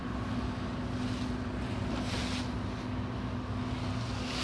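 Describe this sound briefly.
Passenger ferry under way: its engine runs with a steady low hum while water rushes past and wind buffets the microphone.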